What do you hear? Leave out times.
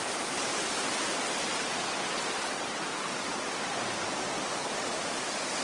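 Shallow surf washing in over a sandy beach: a steady rush of breaking waves and fizzing foam.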